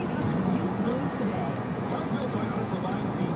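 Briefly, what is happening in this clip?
Indistinct chatter of several overlapping voices over the steady noise of a moving road vehicle.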